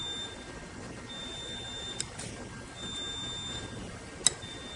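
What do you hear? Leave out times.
Two small metal clicks.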